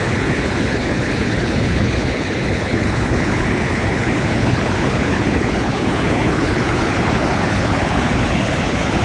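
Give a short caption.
Dettifoss waterfall pouring into its canyon, heard close up: a steady, loud rush of water.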